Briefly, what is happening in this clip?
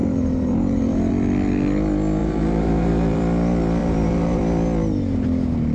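ATV engine running under throttle, heard from the rider's own camera with wind rumble on the microphone.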